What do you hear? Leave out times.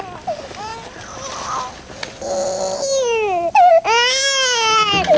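Infant crying in repeated wailing cries that rise and fall in pitch.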